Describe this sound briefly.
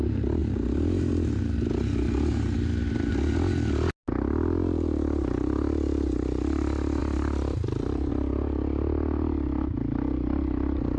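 Dirt bike engines revving up and down over and over while the bikes are worked out of a deep rut.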